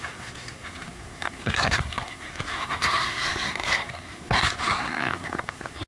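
Action camera being knocked and handled on a sailing dinghy: two sharp knocks, a little under two seconds in and again after four and a half seconds, with scraping and rustling against the housing between them over wind noise. The sound drops out briefly near the end.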